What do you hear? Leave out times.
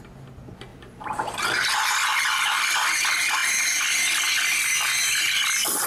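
Kalley espresso machine's steam wand frothing cold milk in a mug.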